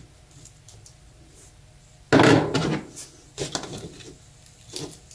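A single sharp clack a little under two and a half seconds in, a metal hobby knife being set down on the table, followed by a few faint scratches and rustles as fingers pick at packing tape over a servo channel on a foam model wing.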